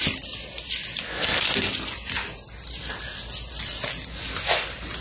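Crumbled salted potato chip crackling and crinkling as it is broken by hand and dropped onto wood-shaving bedding, with faint rustles from the bedding. The loudest crackle comes right at the start, another about one and a half seconds in.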